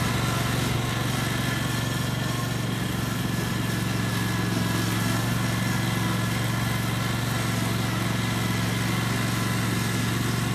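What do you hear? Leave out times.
solo by AL-KO T22-110.0 HDH-A V2 Premium ride-on lawn tractor running steadily under load, its engine working as it cuts through tall, long-unmown grass on a slope.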